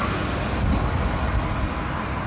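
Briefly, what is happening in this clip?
Outdoor ambience.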